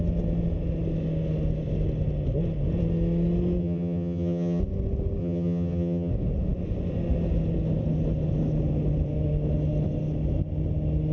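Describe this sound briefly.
Suzuki Bandit's inline-four engine pulling steadily on the open road, its note slowly falling and rising with the throttle through the bends, under heavy wind buffeting on the helmet-less action-camera microphone.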